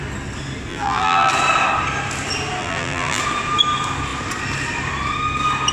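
Badminton rally: several sharp racket strikes on the shuttlecock, one of them the loudest sound, over the chatter and calls of many voices echoing in a large sports hall.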